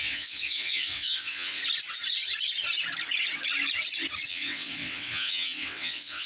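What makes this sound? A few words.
budgerigar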